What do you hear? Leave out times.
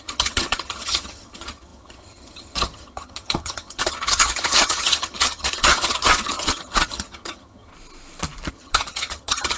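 Foil wrappers of 2020 Panini Prizm football retail card packs being torn open and crinkled by gloved hands, with the cards handled and flicked through.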